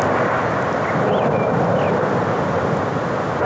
Soundscapes > Nature
Switzerland Kandersteg booms birds
Recording of nearby birds and mysterious distant boom sounds high above Kandersteg near Oeschinensee. Recorded April 26 2025 with Clippy EM272s.